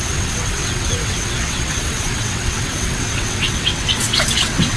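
A faint, steady high insect trill over near silence. Near the end come a quick run of small clicks and a brief splash as a snakeskin gourami is struck and pulled up on the rod.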